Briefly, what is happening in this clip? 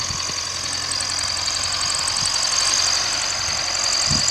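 MTZ-82 tractor's four-cylinder diesel engine running under load as it pulls a cultivator, heard from a distance.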